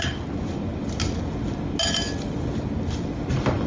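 Stainless steel salad tongs clinking against a glass mixing bowl while tossing salad, with about five sharp clinks over a low rustle of lettuce. The loudest clinks come at the start and about two seconds in, the second with a brief glassy ring.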